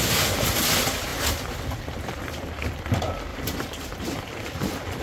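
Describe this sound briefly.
Short straw hand broom sweeping dry leaves and debris over a dirt floor.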